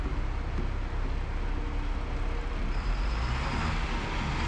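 Heavy city road traffic: the engines of queued buses and cars running in a jam, a steady low rumble.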